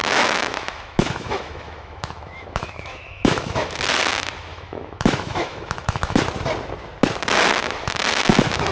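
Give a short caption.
Class C consumer fireworks display.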